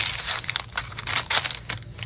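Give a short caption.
Scissors cutting along the edge of a brown kraft paper bag, with the stiff paper crinkling and crackling as it is held and handled.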